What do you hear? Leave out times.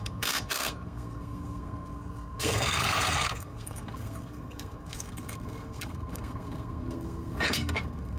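Hand tools and a floor jack clanking against metal under a van: a handful of sharp clicks and knocks.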